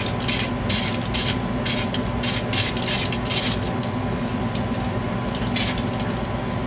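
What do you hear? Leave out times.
Duracoat aerosol spray can hissing in many short, quick bursts as the first coat of firearm coating is laid onto a pistol slide.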